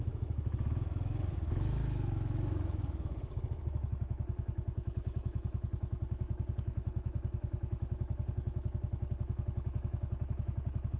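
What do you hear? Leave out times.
Stock Yamaha SR400's single-cylinder four-stroke engine running under way on the road.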